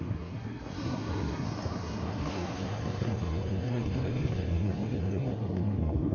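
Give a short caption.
Steady ocean surf washing over a rocky reef shelf, mixed with wind buffeting the microphone as a loud, uneven low rumble.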